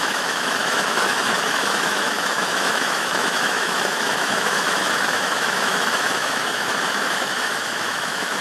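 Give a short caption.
Steady rain falling on a lake surface and a gravel bank.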